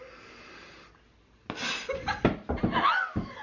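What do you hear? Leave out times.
Soft breathy blowing through the lips into bubble gum.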